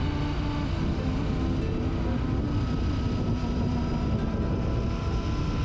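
Royal Enfield Interceptor 650's parallel-twin engine running at a steady cruise, mixed with wind and road noise from riding. The sound holds an even level throughout.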